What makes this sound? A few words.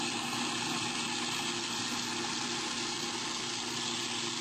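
garbage disposer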